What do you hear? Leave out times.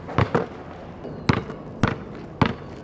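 Basketball dribbled on a concrete court.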